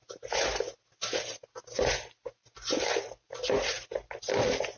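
Raw potato sticks coated in salt, spice mix and flour being tossed and mixed by hand in a steel pot: a series of short rustling, crunching strokes, roughly one a second, with brief pauses between.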